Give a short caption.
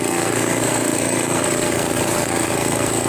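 Tecumseh single-cylinder four-stroke engine on a Craftsman 522 two-stage snowblower running steadily off choke, running well after a carburetor cleaning.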